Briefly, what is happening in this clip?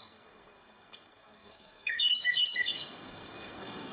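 Ryukyu robin singing: a quieter run of quick, repeated falling notes.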